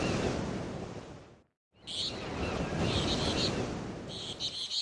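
Seaside nature ambience: steady surf with birds chirping in short runs. It drops out to silence for a moment just under one and a half seconds in, then resumes.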